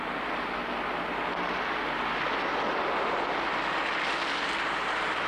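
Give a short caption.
A 4x4 vehicle driving over sand at night, its engine running with a steady noisy rush that swells as it comes close.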